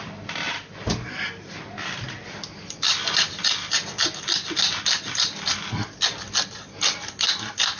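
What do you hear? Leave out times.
Hand-twisted salt or pepper mill grinding over a steak.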